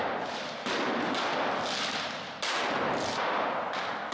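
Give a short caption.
Firecrackers and stun grenades going off in a hall: a dense, continuous crackle of bangs, with several louder blasts that ring on after each hit.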